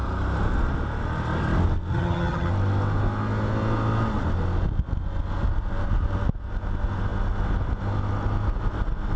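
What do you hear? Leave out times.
Motorcycle engine running while the bike is ridden along a street.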